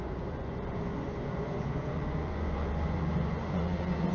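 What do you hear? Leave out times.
Mercedes-Benz O405N1 city bus's six-cylinder diesel engine running, heard inside the passenger cabin.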